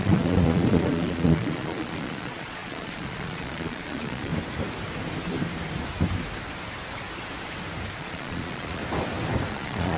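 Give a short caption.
Heavy rain falling steadily on a sheet-metal roof, with thunder.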